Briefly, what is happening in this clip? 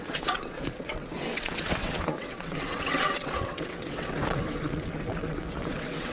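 Rigid fat bike rolling down a rough trail: the fat tyres crunch over rock and dirt while the bike rattles and knocks over bumps, with frequent clicks and cracks.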